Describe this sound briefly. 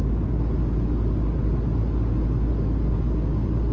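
Cabin noise of a Boeing 737-700 with its CFM56-7B engines running.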